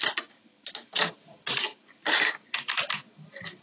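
Computer keyboard being typed on, keystrokes coming in short irregular clusters.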